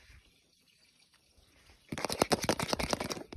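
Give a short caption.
Handling noise of small toy cars and hard plastic.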